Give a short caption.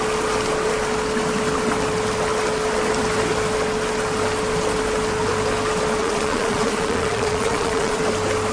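A steady 432 Hz tone held unchanged over a constant hiss like rushing water or rain.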